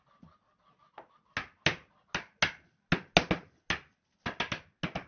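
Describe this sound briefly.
Wooden mallet striking a wooden rail, about a dozen sharp knocks in quick irregular succession, seating the rail down onto the uprights of a pallet-wood chair frame.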